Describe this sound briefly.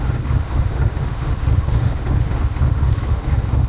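Motorcycle engine running at low speed during a downhill off-road ride over rocky ground, picked up on the bike's own camera with a heavy, steady low rumble.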